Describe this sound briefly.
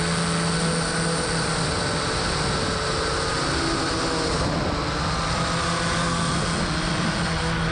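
Vivitar 360 Sky View drone's electric motors and propellers whirring in flight, heard from the GoPro on board.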